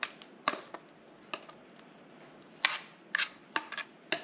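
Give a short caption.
A metal spoon clinking, knocking and scraping against metal cookware as cooked pearl millet is scraped out of a pressure cooker pot into a steel bowl. The clinks are scattered.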